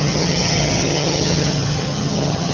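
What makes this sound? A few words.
ambient noise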